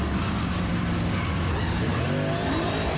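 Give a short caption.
Mud truck engine revving hard, its pitch climbing and dropping several times as the truck powers through the mud.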